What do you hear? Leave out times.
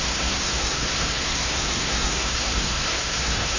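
Steady static hiss from the recording itself, with a faint steady high tone underneath and nothing else happening.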